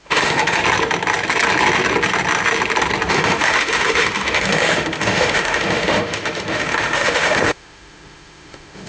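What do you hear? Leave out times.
Antique TIX hand-cranked coffee grinder grinding whole coffee beans.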